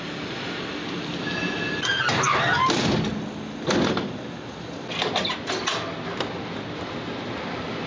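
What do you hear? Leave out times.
Lever chain hoist being ratcheted to tension a tie-down chain: many rapid metallic clicks and chain rattles.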